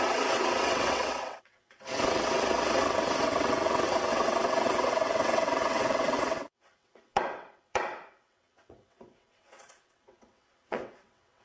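A cordless power tool working into a wooden 2x4 stud in two long runs with a short pause between, cutting off suddenly about two-thirds of the way in. After it come scattered short knocks and clunks of lumber being handled.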